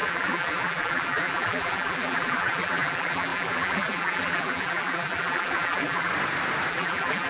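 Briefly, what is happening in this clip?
Steady rain falling, an even hiss that holds the same strength throughout.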